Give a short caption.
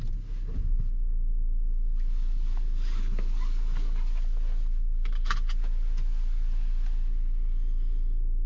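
A run of knocks and clunks.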